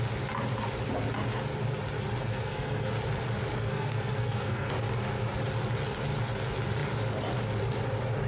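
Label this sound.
frying pan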